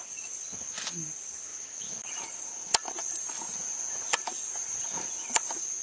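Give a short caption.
Steady high-pitched insect chorus droning without a break.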